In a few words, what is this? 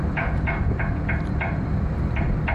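machinery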